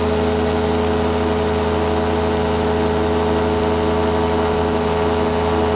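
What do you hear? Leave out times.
Rotax 582 two-stroke twin engine of a Beaver RX550 float ultralight running at a steady high power setting, its pitch holding level through the takeoff run on the water and the climb away.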